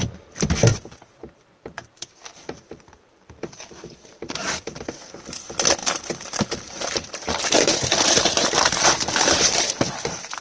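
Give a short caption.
Plastic shrink wrap being slit with a utility knife and peeled off a cardboard hockey card box, crinkling and tearing in irregular spells.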